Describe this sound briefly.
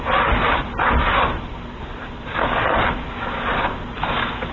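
A bare hand stirring dry seasoned corn muffin mix in a tub: faint, irregular swishing and scraping strokes of the powder against the container.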